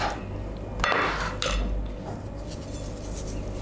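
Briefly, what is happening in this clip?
Hands rubbing salt into a raw whole chicken.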